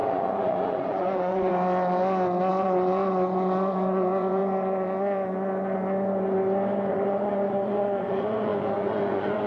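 Racing boats' outboard motors running at high revs on the water, a steady loud drone whose pitch wavers slightly.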